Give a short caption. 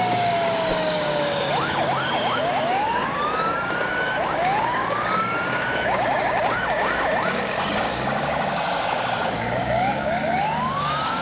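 Sirens sounding, with slow rising and falling wails and quick yelping runs overlapping, over a steady noisy rumble.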